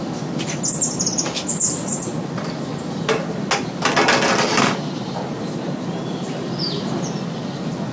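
Rustling and knocking of a bunch of bananas being hung on a monkey feeder among tree branches, in short bursts from about a half to four and a half seconds in.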